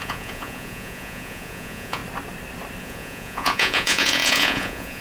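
Small plastic doll accessories clicking and clattering against the shelf of a plastic toy locker as they are set in place: a few faint taps, then a quick cluster of clicks about three and a half seconds in.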